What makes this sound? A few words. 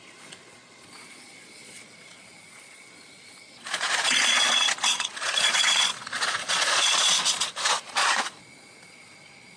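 metal clinking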